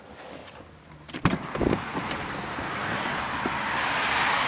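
A 2005 Volkswagen Passat's front door is unlatched and pushed open: a sharp click about one and a half seconds in, then a couple of thumps. A steady rush of outside noise follows and grows louder as the door swings wide.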